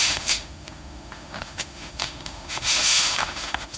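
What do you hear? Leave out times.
A sheet of paper being folded and creased by hand into a paper airplane: soft rustling and crinkling.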